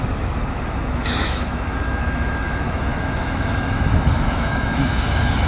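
Norfolk Southern diesel freight locomotive approaching with a steady low rumble that grows a little louder toward the end. A brief hiss sounds about a second in.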